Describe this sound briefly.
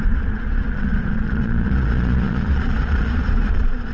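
A 2014 Ford Mustang GT's 5.0-litre V8 running through a straight-pipe exhaust while cruising, a steady deep drone with wind and road noise on the outside-mounted microphone. The engine note swells briefly late on, as if the throttle is opened a little.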